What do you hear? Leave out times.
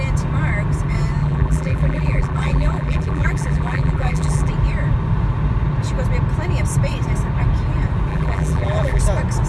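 Steady low road and engine rumble inside a car's cabin at highway speed, with faint voices talking over it.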